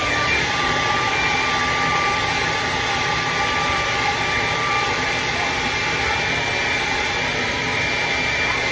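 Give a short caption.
Handheld hair dryer running steadily on damp hair, an even blowing rush with a thin high motor whine.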